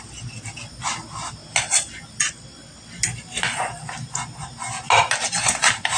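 Metal spatula scraping and tapping against a frying pan as a cooked pizza is slid out onto a plate: scattered light clicks and scrapes, busier and louder near the end.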